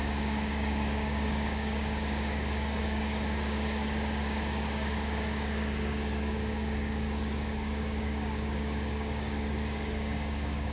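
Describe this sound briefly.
Single-engine Cessna's piston engine and propeller droning steadily in level flight, heard from inside the cabin, with a low, even hum and airflow noise.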